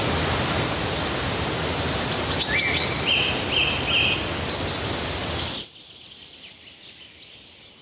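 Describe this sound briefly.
Birds chirping in short, repeated high notes.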